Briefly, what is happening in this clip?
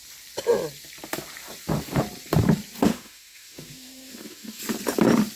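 Traíra frying in hot fat in a pan, a faint steady sizzle, with scattered knocks and clicks of handling on top.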